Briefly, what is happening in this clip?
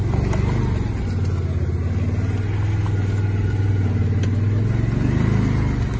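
Can-Am Defender side-by-side engine running under load as it churns through deep mud with its tyres spinning.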